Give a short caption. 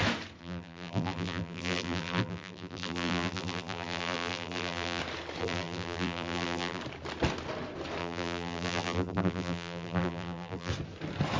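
Cardboard boxes and plastic chip bags rustling, crinkling and scraping as gloved hands dig through and shift them in a dumpster, with frequent crackles.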